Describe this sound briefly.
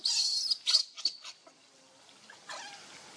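Infant macaque screaming and squealing in rapid high-pitched series, over and over: the distress cries of a hungry baby being refused milk by its mother.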